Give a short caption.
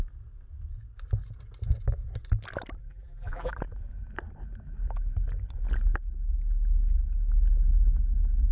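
Crab pot being hauled up by hand aboard a small boat: knocks and clatter of rope and gear over a low rumble.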